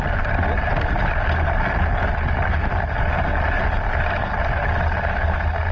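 Mountain bike ridden fast on a dirt trail: steady tyre-on-dirt rolling noise with low wind buffeting on the bike-mounted camera's microphone. Near the end it quietens briefly and a rapid ticking comes in.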